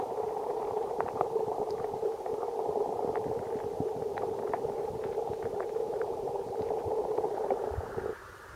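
Muffled rush of stream water heard through an underwater camera housing: a steady, dull noise with scattered small clicks. Near the end it switches suddenly to the thinner, quieter hiss of the stream heard above water.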